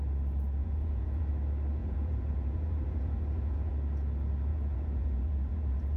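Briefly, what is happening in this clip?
Freightliner Coronado semi truck's diesel engine running at low speed, a steady low drone heard from inside the cab as the truck creeps forward and turns across the lot.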